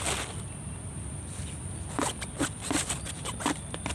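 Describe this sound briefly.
Steady high-pitched insect drone.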